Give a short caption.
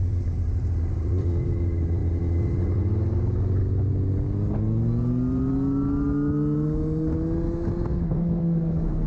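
Honda CBR929RR's 929 cc inline-four engine under load at track speed, its note climbing and falling again and again as the rider opens and closes the throttle through the corners, with a rush of wind underneath.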